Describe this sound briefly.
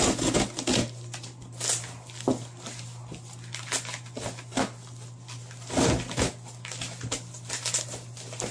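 Scissors cutting and stabbing through plastic shrink-wrap and cardboard on a large box.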